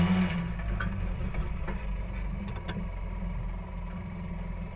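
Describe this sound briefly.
Polaris RZR 4 side-by-side's engine running, heard from inside the open cab.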